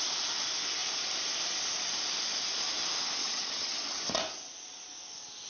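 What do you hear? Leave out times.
Plasma cutter cutting 2 mm stainless steel plate at 35 amps with 5 bar of air: a loud, steady hiss of the air and arc at the torch.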